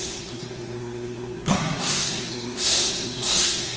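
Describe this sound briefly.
Karate gi snapping with each fast punch and strike of a Shotokan kata.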